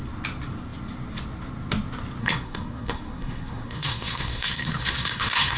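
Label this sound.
card pack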